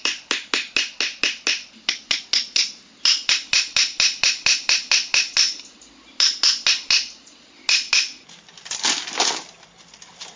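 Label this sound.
hammering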